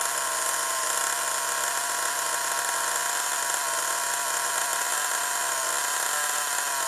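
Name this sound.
nitro engine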